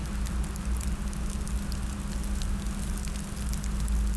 Abbaye de La Cambre, Ixelles/Elsene, Brussels - snow in bush, drone